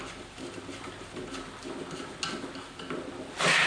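Flat-bladed screwdriver turning a steel bolt back into the arm pivot of a Delta scroll saw: faint scrapes and ticks of metal on metal. Near the end comes a short, loud breath.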